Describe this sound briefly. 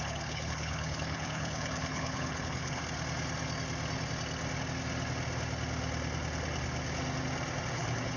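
Farmall H tractor's four-cylinder gasoline engine running at an even speed while the tractor drives along, with a steady low firing note.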